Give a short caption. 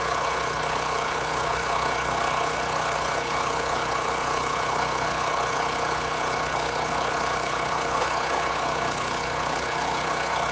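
Small engine of a hydraulic log splitter running steadily.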